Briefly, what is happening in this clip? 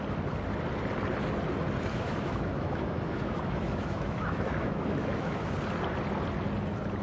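Steady low hum of a cargo ship's diesel engine, under a constant rush of wind and water.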